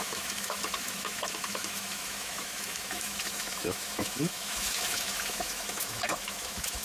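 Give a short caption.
Onions frying gently in clarified butter in a nonstick wok, a steady sizzle, with many small clicks and scrapes of a spoon against the wok and the tub as a soft white dairy product is spooned in and stirred through. A faint steady hum sits underneath.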